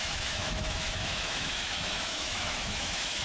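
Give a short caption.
Steam locomotive made up as Thomas the Tank Engine hissing steam steadily.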